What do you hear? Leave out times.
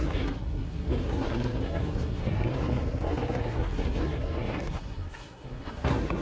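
Wind buffeting the camera microphone as a mountain bike rolls fast down a dirt trail, with tyre noise on the dirt and many short clicks and rattles from the bike.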